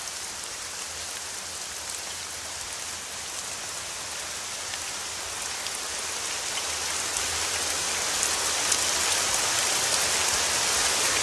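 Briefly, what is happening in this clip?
Rain falling steadily as a recording, an even hiss dotted with small drop hits.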